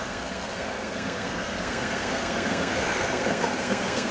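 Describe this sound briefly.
Electric-locomotive-hauled passenger train passing close by, its wheels running on the rails.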